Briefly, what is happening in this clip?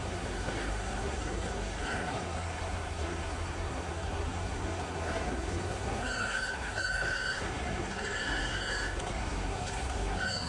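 A motor vehicle's engine running steadily.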